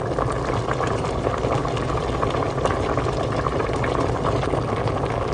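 Chicken bouillon simmering in a large metal pot: a steady bubbling with many small crackles and pops.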